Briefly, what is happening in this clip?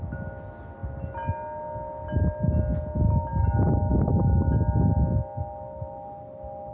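Wind chimes ringing in gusty wind, several long tones struck at irregular times and overlapping.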